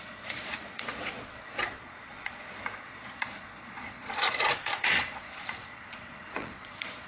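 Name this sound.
handling noise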